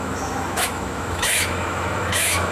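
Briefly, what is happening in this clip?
Squirrel calling: a series of short, sharp chirps and clicks at uneven intervals, about fourteen in all, some very brief and some a little drawn out.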